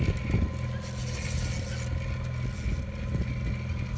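Outboard boat motor running steadily, a low even hum, with a few soft knocks and a brief hiss around half a second in.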